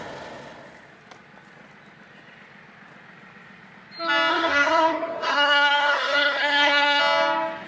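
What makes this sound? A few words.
train horn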